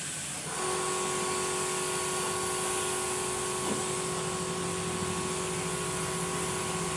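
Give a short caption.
Gravity-feed spray gun hissing steadily as compressed air sprays the final clear matte coat onto a fuel tank.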